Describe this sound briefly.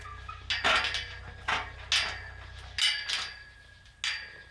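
Tubular steel farm gate clanking and ringing as a hiker climbs over it: about eight metallic knocks from boots and hands on the rails, each leaving a short ring.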